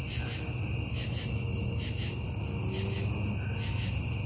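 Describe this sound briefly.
A steady low industrial hum from the Casting Solutions casting plant, the noise complained of as breaking the noise ordinance.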